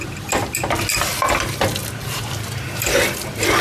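Wooden spatula stirring black rice and jaggery in an aluminium pressure-cooker pot, scraping through the grains with scattered sharp knocks against the pot's side.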